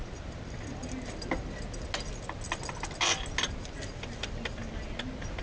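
Scattered metallic clicks and clinks of a hand wrench working an alternator mounting bolt, with one louder clink about three seconds in.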